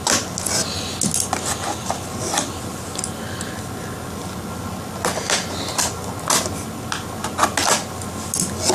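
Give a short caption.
Cardboard toy packaging being cut open with a small hand cutter: irregular sharp clicks and ticks of the blade and card.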